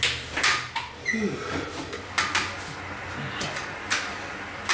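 Home exercise bike clacking and knocking as someone climbs on and settles onto it: a handful of sharp, irregular clacks spread through a few seconds.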